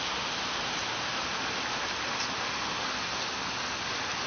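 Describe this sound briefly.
Steady rush and splash of water from the Civil Rights Memorial's granite fountain table: a thin sheet of water runs across the top and spills off the rim into the drain grate below.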